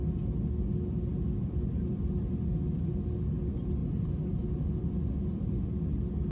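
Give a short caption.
Airbus A321 cabin noise on the ground after landing.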